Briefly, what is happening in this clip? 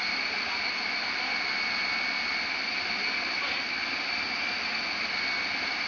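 Bosch food processor motor running loudly with a steady whine as it blends raw fish, potato and spices into fish-cake mince.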